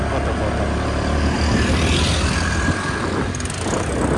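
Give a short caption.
Motor scooter riding along, its engine mixed with wind rushing over the microphone.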